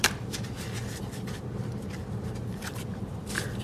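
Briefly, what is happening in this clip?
Oracle cards being shuffled by hand, overhand style, making irregular sharp taps and slaps as packets of cards drop from one hand onto the other. The taps come in clusters.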